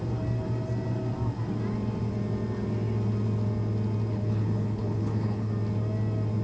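Cabin noise of a Boeing 767 rolling off the runway after landing: a steady engine drone with a strong low hum, evening out about one and a half seconds in.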